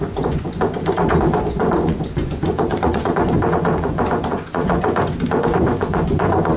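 Pet hedgehog running in a plastic exercise wheel in shallow bathwater: a fast, uneven patter of small clicks and taps from its feet and the turning wheel, louder in bursts near the end.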